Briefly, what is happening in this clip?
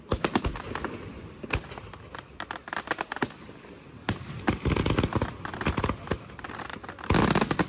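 Aerial fireworks display.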